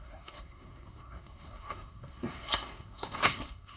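Cardboard box being pried and torn open by hand at its sealed top flaps: scattered clicks and tearing crackles, sparse at first and busier in the last second and a half.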